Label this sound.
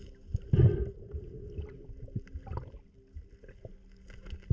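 water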